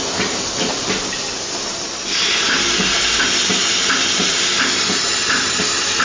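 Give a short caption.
Automatic through-hole PCB component insertion machine running.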